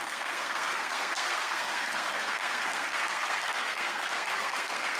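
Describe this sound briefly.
Audience breaking into applause, many people clapping at once, steady and sustained.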